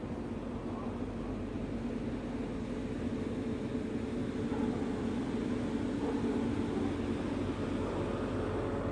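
Steady city street noise from passing traffic, swelling slightly midway.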